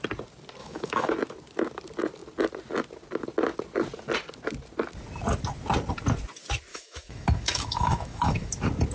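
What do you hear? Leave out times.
Close-up crunching and chewing of a hard, brittle chalk-like mineral bar.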